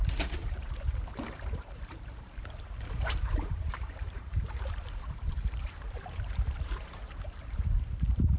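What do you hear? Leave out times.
Wind buffeting the microphone as a low, gusty rumble.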